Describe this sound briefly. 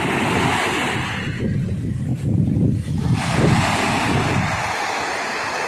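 Ocean surf breaking and washing up a sandy beach.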